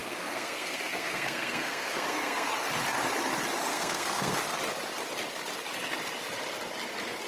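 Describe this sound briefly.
Two Lionel O-gauge electric toy trains, a prewar 264E and a postwar 221 with passenger cars, running on tubular three-rail steel track. Their wheels and motors make a steady rumbling whir that swells and eases as they come past, with a few sharp clicks over the rail joints and switches.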